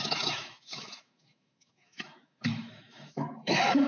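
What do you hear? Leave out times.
A woman coughing several times in sharp, loud bursts.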